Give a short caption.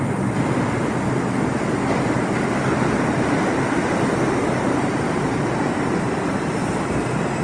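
R142 subway train pulling out of the station and running past, its wheels and motors rumbling loudly.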